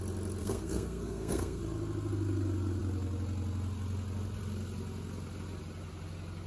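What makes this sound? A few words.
car engine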